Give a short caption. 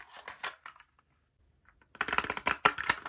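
Slime being worked by hand.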